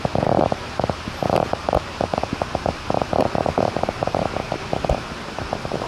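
Irregular crackling and popping of wind buffeting a phone microphone held out on an open balcony, with a couple of sharper clicks.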